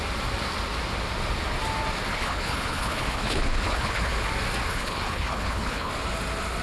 Washington DC, 11th St NW, In front of Hotel Harrington
USA, Virginia, Washington DC, Flute, Door, Road traffic, Binaural
16 November 2011, 20:35